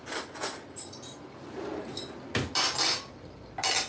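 Cutlery clinking and clattering against a dish: a run of sharp clinks, with the loudest cluster about two and a half to three seconds in and another near the end.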